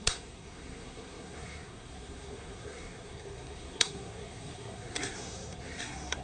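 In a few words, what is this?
model car door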